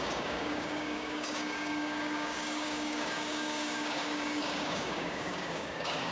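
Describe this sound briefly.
Front-loader garbage truck's hydraulics working at raised engine revs, a steady whining hum that drops and rises in pitch several times as the packer panel compacts cardboard in the hopper.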